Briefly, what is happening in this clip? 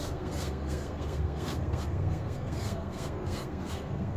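Fresh taro (arbi) leaves rustling and crackling as they are handled and lifted from a pile.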